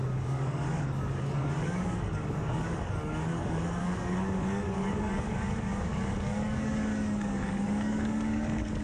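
Snowmobile's two-stroke engine running under way. Its pitch climbs steadily about one and a half to four and a half seconds in as the sled speeds up, then holds high.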